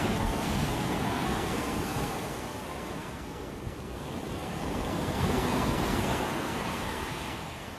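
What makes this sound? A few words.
ocean waves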